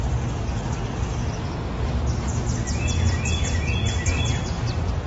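A small bird sings a quick run of short, falling chirps for about two seconds midway, over a low steady outdoor rumble.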